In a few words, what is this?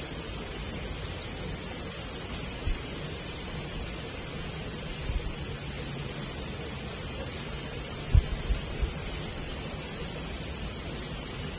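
insects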